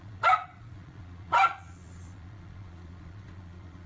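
A dog barking twice, two short sharp barks about a second apart, over a steady low hum.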